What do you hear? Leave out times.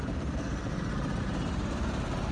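Steady busy-street noise of road traffic.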